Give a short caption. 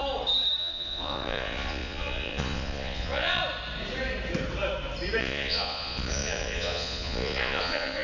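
Basketball bouncing on a hardwood gym floor among the voices of players and spectators, all echoing in a large hall.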